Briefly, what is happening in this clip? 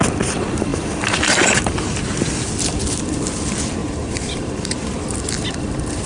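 Gloved fingers digging in stony, gravelly soil to work out wild garlic bulbs.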